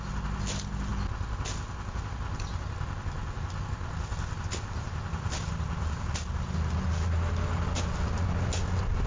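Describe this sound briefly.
Weeds and grass stems being cut with a small hand blade.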